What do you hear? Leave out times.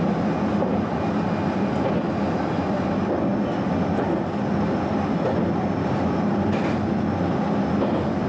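Running noise inside a JR East HB-E300 series hybrid railcar at speed: a steady rumble of wheels on rail with occasional rail-joint clicks.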